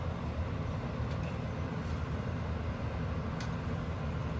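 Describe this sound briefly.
Metal ladle and spoon scraping and clinking against a stainless-steel pan as cooked chickpeas are poured into the curry and stirred, with about a dozen sharp clinks scattered through. Under it runs a steady low rumble.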